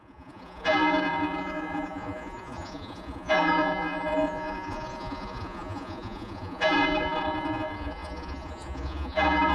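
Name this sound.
church bell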